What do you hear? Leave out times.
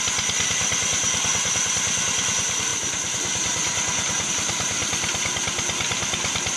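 Vertical band sawmill (aara machine) running steadily while ripping a log lengthwise along its table. It gives a constant, engine-like mechanical drone with a steady high whine over it.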